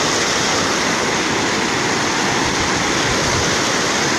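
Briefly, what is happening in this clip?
Floodwater of a river in spate rushing past in a steady, even roar of turbulent water. The sound is cut by a few brief silent gaps.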